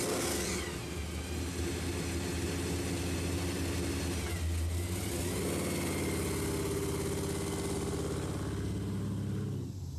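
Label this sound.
car engine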